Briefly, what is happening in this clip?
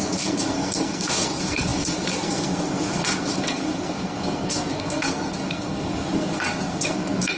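Rolling pin working a large sheet of momo dough thin on a tiled counter: repeated rolling strokes with many scattered light clicks and knocks, over a steady low hum.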